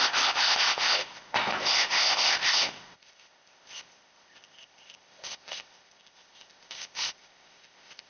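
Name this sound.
sandpaper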